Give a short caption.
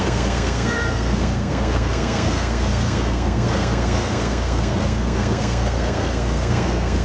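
Tour boat's engine running with a steady low hum, under the rush of water and wind buffeting the microphone.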